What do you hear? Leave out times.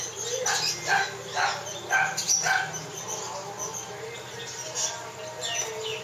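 Hand-fed brown-throated parakeet chick giving a quick run of short begging calls as it takes food from a spoon.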